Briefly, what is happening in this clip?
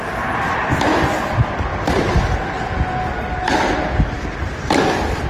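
Tennis rally.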